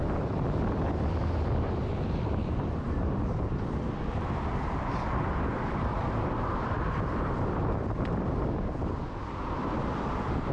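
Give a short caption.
Wind buffeting a chest-mounted GoPro Hero 10 Black's microphone while riding a bicycle, over the steady noise of road traffic alongside.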